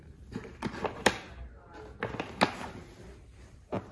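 About six sharp taps and clicks of a hand handling a Dynamat-covered hardtop roof panel and its latch, the loudest a little over a second in.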